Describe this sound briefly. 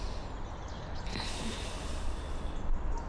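A woman breathing audibly close to the microphone while holding a yoga pose.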